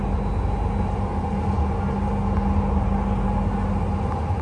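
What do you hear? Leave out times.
Palembang LRT electric train heard from inside the car while running: a steady rumble with a steady hum underneath.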